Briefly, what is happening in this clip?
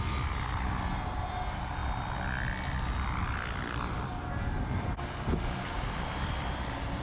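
Radio-controlled model helicopter flying, its rotor and motor whine rising and falling in pitch as it manoeuvres.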